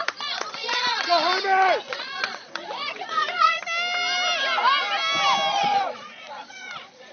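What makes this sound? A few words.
crowd cheering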